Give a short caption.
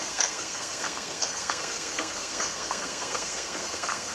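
Light, scattered metallic clicks and ticks as the centre flywheel nut is turned on by hand over the new fan screen of a Briggs & Stratton 15.5 hp lawn tractor engine, over a steady low hiss.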